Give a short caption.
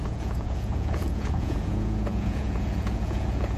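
1989 Jeep Cherokee's engine running at trail speed, heard from inside the cab, its note rising for stretches as it pulls. Frequent short rattles and knocks from the truck's body as it crawls over rough, rocky ground.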